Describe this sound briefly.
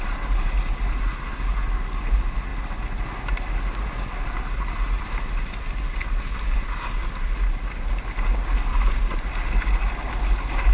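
A 2001 KTM 200EXC two-stroke single-cylinder dirt bike engine running steadily while riding along a dirt trail. Wind buffets the microphone underneath it as a low rumble.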